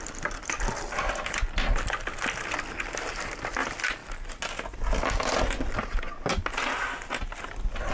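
Small metal costume-jewelry earrings clinking and clicking against each other as they are handled and gathered up, with a denser rustle near the end.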